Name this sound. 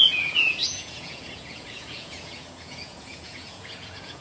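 flycatcher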